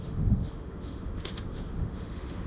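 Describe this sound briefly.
Small birds chirping repeatedly in short, high, falling notes over a steady low background hum.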